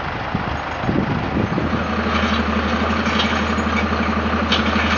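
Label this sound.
helicopter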